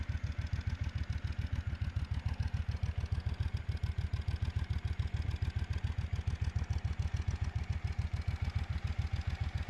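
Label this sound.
motorcycle engine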